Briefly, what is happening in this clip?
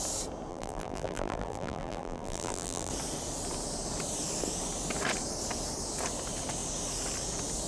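Aerosol spray paint can hissing as a freight car is painted.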